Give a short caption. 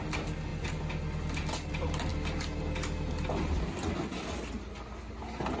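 Garwood rear-loader garbage truck's engine running with its hydraulic packer working: a steady mechanical drone with a held hum. Repeated knocks and thuds come as a wheelie bin and bags are tipped into the rear hopper.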